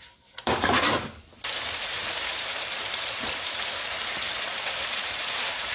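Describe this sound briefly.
Spaghetti, shrimp and cherry tomatoes sizzling in a hot nonstick frying pan while being stirred with a silicone spatula.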